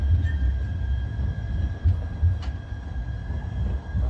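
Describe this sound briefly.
TriMet MAX light-rail trains rolling past, wheels giving a steady high squeal that creeps slightly higher in pitch. A few sharp clicks from the wheels over the track come through, over a heavy, uneven low rumble.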